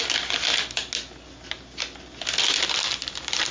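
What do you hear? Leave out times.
Plastic flameless ration heater pouch crinkling and rustling as it is handled and folded, in irregular bursts.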